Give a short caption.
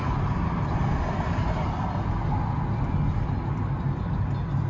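Steady low road rumble of a car driving at speed, heard from inside the cabin.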